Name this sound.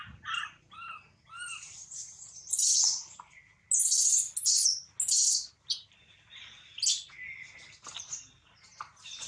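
baby monkey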